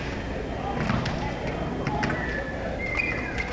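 Fencers' footwork on a piste over a gym floor: a sharp stamp about half a second in, then lighter taps and short shoe squeaks, with voices murmuring in the hall.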